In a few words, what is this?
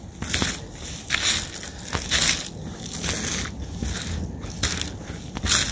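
footsteps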